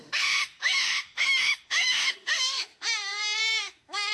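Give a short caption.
Husky puppy howling: a run of short high yelps, a stretch of softer short calls.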